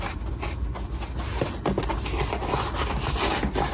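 Fingers picking and tearing at the flap of a cardboard coin box: faint scratchy rubbing of cardboard, with a few small clicks in the second half.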